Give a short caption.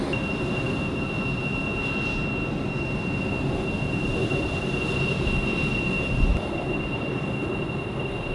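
Jet aircraft engines running at idle: a steady rumble with a thin high whine.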